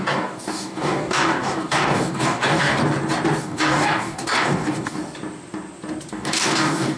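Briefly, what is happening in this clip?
Irregular metal clicks and knocks from nuts on U-bolt pipe clamps being turned with a hand-held socket on a galvanised steel pipe frame.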